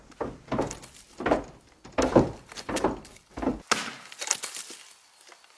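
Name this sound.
footsteps, axe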